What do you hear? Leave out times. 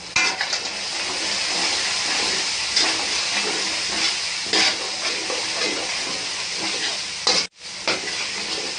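Soya chunks frying in masala in a metal karahi, sizzling, while a slotted metal turner stirs them, clicking and scraping against the pan.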